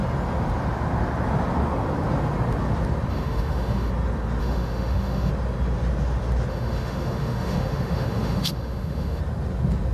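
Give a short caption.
Freight train of boxcars and refrigerator cars rolling past, a steady rumble of steel wheels on the rails.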